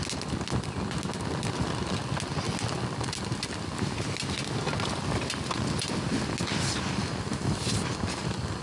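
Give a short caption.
Small wood fire in a stainless steel fire pit crackling and popping.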